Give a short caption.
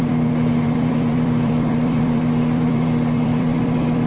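Microwave oven running: a steady low hum that does not change.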